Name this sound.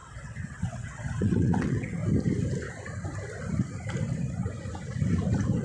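river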